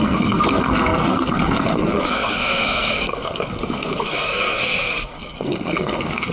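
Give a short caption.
Scuba diver breathing through a regulator underwater.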